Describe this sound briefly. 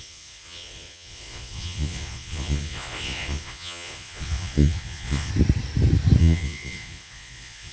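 Footsteps on soft dirt and the rumble of a hand-held phone's microphone being carried, as irregular low thumps.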